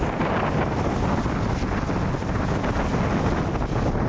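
Steady wind buffeting the microphone, over the splashing and lapping of wind-driven waves on a dam reservoir.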